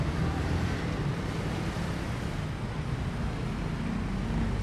Soundscapes > Urban
Traffic in Calapan city, Philippines. (Take 2) I made this recording from a balcony located in Calapan city (Oriental Mindoro, Philippines), right in front of Xentro Mall, at the end of the afternoon. One can hear quite heavy traffic with lots of vehicles (cars, motorcycles, some trucks and some jeepneys) passing by and onking at times, as well as the voices of some people coming in or going out the mall. From time to time, one can also hear men shouting to invite passengers to come in their jeepney or tricycle, as well as a bus honking (starting at #4:35), calling passengers going to Bulalacao. Recorded in August 2025 with a Zoom H5studio (built-in XY microphones). Fade in/out applied in Audacity.